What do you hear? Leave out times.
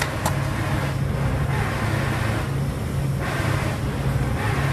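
Pneumatic upholstery staple gun firing staples through fabric into a sofa frame.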